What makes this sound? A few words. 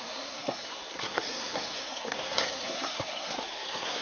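stream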